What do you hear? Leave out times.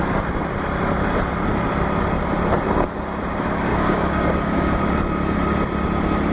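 Engine and road noise from a moving vehicle, steady and continuous.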